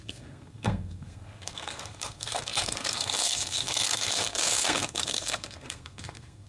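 A thump about half a second in, then the foil wrapper of a Topps Series 2 baseball card pack crinkling and tearing open for several seconds.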